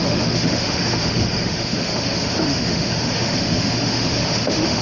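Steady running drone of a sailing boat's engine under a steady high-pitched hiss, with a couple of faint knocks partway through.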